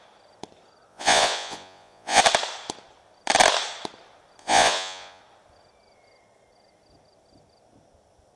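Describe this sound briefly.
Aerial fireworks going off.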